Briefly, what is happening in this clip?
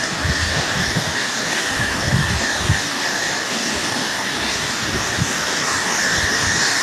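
Muddy flash-flood water rushing down a riverbed, a steady wash of noise, with irregular low buffeting of wind on the microphone now and then.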